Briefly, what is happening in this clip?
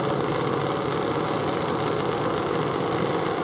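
Junior dragster engines idling steadily at the starting line, with no revving or launch.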